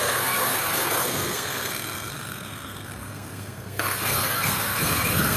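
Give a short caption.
Electric drill boring pilot holes into pine wood.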